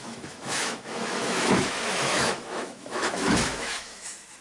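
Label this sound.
packing foam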